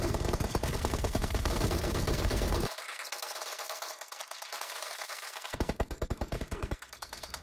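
Rapid automatic gunfire from the mobile game PUBG played on a phone, starting abruptly and running in long fast bursts.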